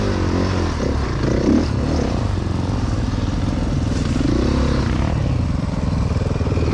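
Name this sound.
motorcycle engine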